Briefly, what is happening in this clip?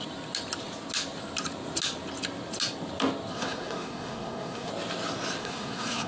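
About eight sharp clicks and taps in quick succession from handling and adjusting the front shoe of an old 600-watt electric hand planer, the last and heaviest with a short ring.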